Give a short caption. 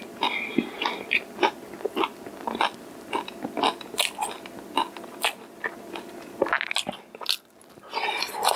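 Close-miked chewing of crispy fried chicken (tiger chicken) with many short, sharp crunches.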